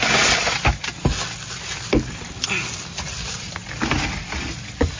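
Wet leaves and plastic litter rustling and crinkling as gloved hands sort through the catch, with a few sharp knocks against the boat, the loudest about two seconds in.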